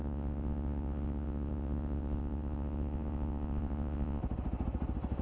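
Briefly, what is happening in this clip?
Motorcycle engine idling steadily, heard from the rider's seat while queued in slow traffic.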